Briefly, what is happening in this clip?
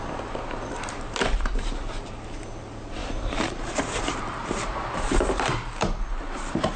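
A cardboard box being unpacked by hand.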